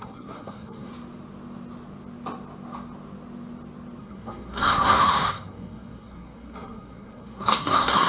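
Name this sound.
welder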